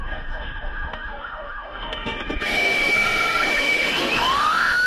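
Police car sirens: a quicker repeating sweep in the first two seconds, then slow rising and falling wails from more than one siren overlapping.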